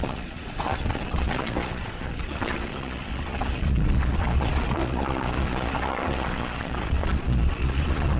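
Mountain bike descending a rough trail: wind buffeting the microphone as a low rumble, heavier from about three and a half seconds in, with the bike rattling over the ground in scattered knocks.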